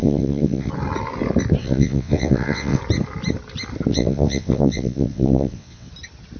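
A pack of African wild dogs at a kill, with dense low growling and scuffling. From about two and a half to five and a half seconds in comes a run of short, high, bird-like twittering chirps.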